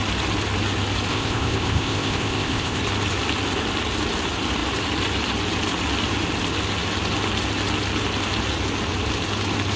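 Spicy baby octopus and pork belly stir-fry sizzling in a split pan beside a simmering clam soup, an even hiss over a steady low hum.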